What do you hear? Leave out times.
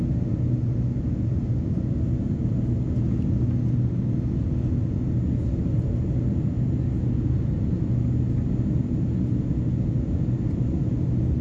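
Boeing 787-9 cabin noise during the climb after take-off, heard inside the cabin over the wing: a steady low rumble of the engines and rushing air, with a few steady low hums underneath.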